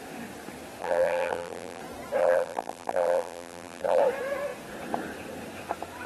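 Silver beagle puppy giving four short, high yelping cries over about three seconds.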